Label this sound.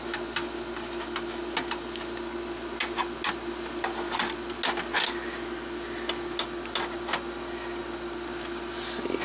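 metal bracket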